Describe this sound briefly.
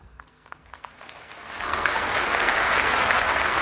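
A few faint clicks in near-quiet.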